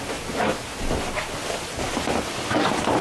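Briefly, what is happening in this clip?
Footsteps and handling noises: a scatter of light knocks and clicks at uneven intervals, as someone moves about off-camera.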